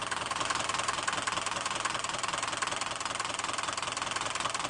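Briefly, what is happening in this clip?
Ferguson TEF-20 tractor's four-cylinder diesel engine idling steadily.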